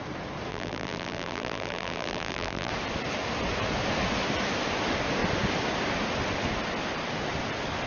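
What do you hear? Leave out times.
Ocean surf washing in over a rocky shore.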